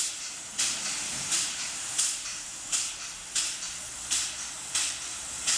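PKP class Pt47 steam locomotive chuffing: sharp puffs of exhaust steam in an even, slow rhythm, about three every two seconds.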